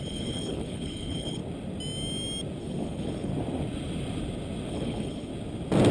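Paragliding variometer beeping, about one short beep a second, each rising slightly in pitch, the climb tone that signals lift; the beeps stop a little under two and a half seconds in. A steady rush of airflow on the microphone runs under it and jumps louder about five and a half seconds in.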